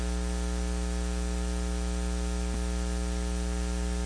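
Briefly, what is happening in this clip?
Steady electrical mains hum with a faint hiss, unchanging throughout.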